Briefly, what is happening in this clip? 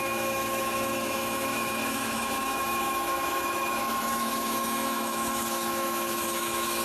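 A 10 hp ultra-fine impact pulverizer (hammer mill) running at steady speed: a continuous hum and whine that holds several unchanging tones.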